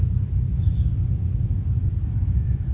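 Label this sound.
animal call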